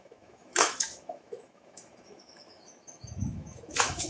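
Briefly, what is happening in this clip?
Paper and a thin white cardboard box being handled and folded.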